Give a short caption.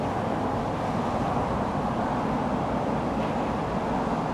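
Steady, even background noise, strongest in the low and middle range, with no distinct events.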